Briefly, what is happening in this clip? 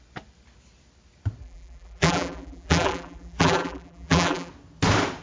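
Repeated blows on a phenolic plastic seal driver, driving a crankshaft seal into a Yamaha Blaster's aluminium crankcase.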